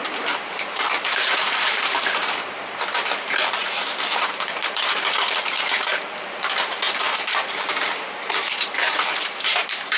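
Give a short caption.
Clear plastic blister packaging being handled and pulled apart: a steady, irregular run of crackling, crinkling and clicking of thin plastic.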